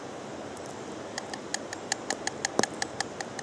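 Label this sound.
coffee grinder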